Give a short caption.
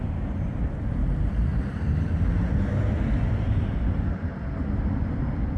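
Steady low rumble of road traffic while a Bombardier Flexity 2 tram approaches along its track.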